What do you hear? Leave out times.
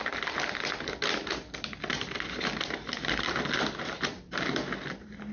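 Shiny plastic snack pouch being opened by hand.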